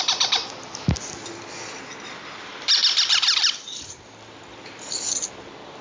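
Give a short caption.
Two-month-old ringneck parrot chicks calling while being hand-fed.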